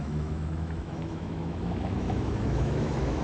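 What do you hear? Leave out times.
An electric tram passing close by.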